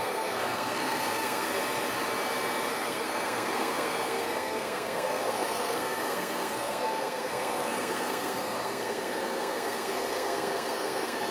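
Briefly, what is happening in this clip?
Hair dryer blowing steadily, used to push out the paint of an acrylic Dutch pour.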